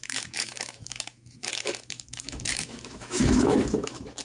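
Thin plastic packaging crinkling and rustling in the hands, in many small crackles, with one louder rustling bump about three and a half seconds in.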